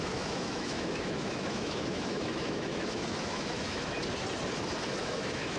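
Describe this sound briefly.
Freight train of open-top hopper cars rolling past at close range: steady noise of steel wheels running on the rails, with no horn.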